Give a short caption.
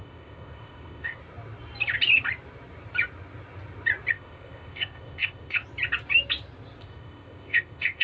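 Yellow-vented bulbul (trucukan) chattering: short, sharp chirping notes, some single and some in quick runs of several, scattered with gaps between.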